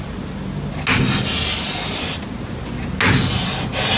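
A stick of chalk writing letters on a chalkboard: two strokes, each starting with a sharp tap as the chalk meets the board and going on as a faint, scratchy rasp for about a second.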